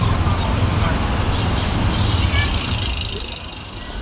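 Outdoor ambience over a fast-flowing river: a steady low rumble and rushing haze, with faint voices of passers-by. It eases slightly near the end.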